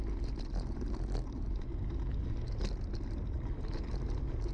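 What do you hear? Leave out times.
Steady wind buffeting on the microphone of a camera moving along a gravel road, with tyres crackling over loose gravel throughout.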